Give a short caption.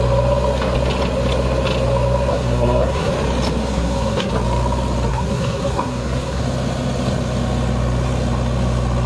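JCB 3DX backhoe loader's diesel engine running steadily while it works its backhoe, digging mud and dumping it into a tractor trolley.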